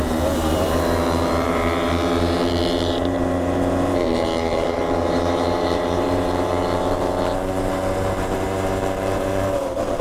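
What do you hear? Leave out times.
Yamaha RX135 two-stroke single-cylinder engine running steadily under way.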